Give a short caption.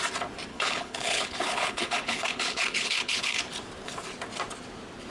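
Scissors cutting through a sheet of paper: three runs of quick snipping and crunching, with short pauses between them.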